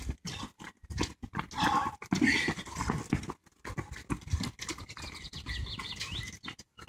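Footsteps of race runners striding past on a paved path: irregular slaps of running shoes on the pavement.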